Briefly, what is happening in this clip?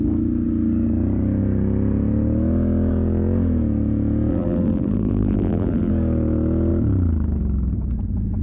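Can-Am Renegade 1000 XXC's V-twin engine running under throttle, its pitch rising and falling as it is revved again and again while towing a snow tube.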